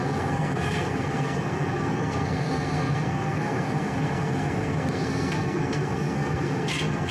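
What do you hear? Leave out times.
Vacuum pump of the Fuser500 casting system running with a steady hum.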